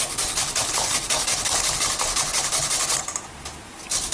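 Peeled raw green mango being grated on a flat stainless steel grater resting in a steel bowl: quick, rhythmic rasping strokes, several a second, with a short pause about three-quarters of the way through before the strokes start again.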